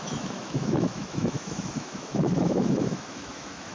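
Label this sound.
wind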